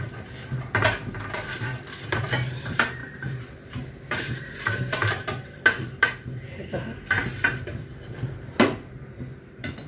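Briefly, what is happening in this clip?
Stainless steel plate and bowls being handled on a countertop: irregular clinks and scrapes of steel on steel and on the counter as hands rub oil over the plate and shift it. A few sharper clinks stand out along the way.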